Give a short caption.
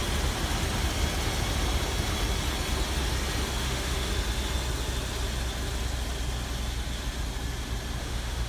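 1991 GMC TopKick truck's 6.0-litre gasoline V8 driving up.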